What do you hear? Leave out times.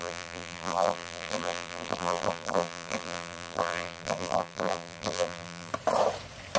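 Corn kernels with minced pork and carrot sizzling in a metal wok.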